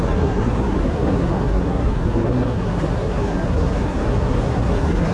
West Lighthouse, Battery Parade, UK - West Pier Lighthouse ...
West Pier Lighthouse Whitby ... lavalier mics clipped to bag ... soundscape from the top of the lighthouse ... student protest about climate change in the distance ...